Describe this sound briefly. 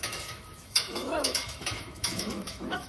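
Beagle puppies yelping and barking.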